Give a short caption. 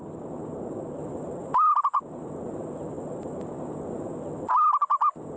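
Zebra dove (perkutut) lure call.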